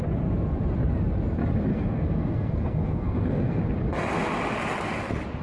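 Fireworks display: a steady, dense crackle and rumble from a pyrotechnic waterfall cascading off a bridge, with a sudden loud hiss for about a second near the end.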